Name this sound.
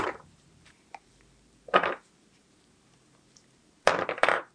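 spring clamp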